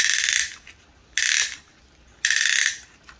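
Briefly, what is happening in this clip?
Ratcheting clicks of a Valken M17 paintball magazine's spring being wound down by hand.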